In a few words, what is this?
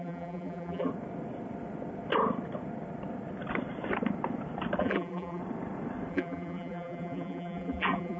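hand tool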